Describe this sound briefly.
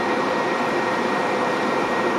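Steady mechanical drone and hum of a Metra diesel commuter train of bilevel cars at the platform, with several steady tones held throughout and no clatter of wheels over rail joints.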